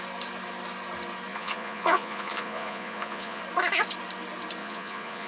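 Scattered light clicks of small screwdriver bits and tools being handled, over a steady low hum. About one and a half and three and a half seconds in come two short pitched calls like a cat's meow, the loudest sounds here.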